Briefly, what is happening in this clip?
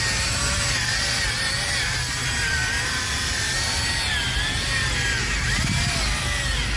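Cordless drill spinning a foam buffing ball against a plastic headlight lens, polishing it with headlight-renewal polish.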